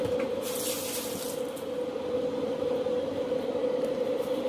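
A steady machine hum with one clear tone, with a short hiss about half a second in.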